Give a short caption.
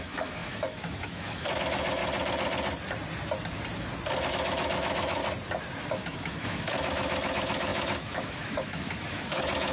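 Servo-driven ribbon cable crimping machine cycling.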